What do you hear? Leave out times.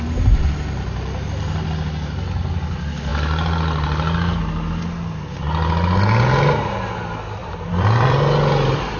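Off-road vehicle engine running and being revved hard, its pitch climbing and dropping sharply several times, with steadier running in between.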